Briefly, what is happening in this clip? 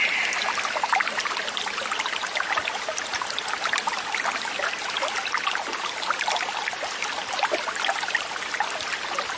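Shallow water trickling and bubbling over algae-covered rock, a steady running-water sound made up of many small drips and splashes.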